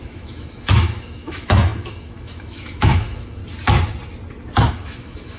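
A basketball being dribbled on concrete: six sharp bounces, roughly a second apart, each a hard thump with a short ring.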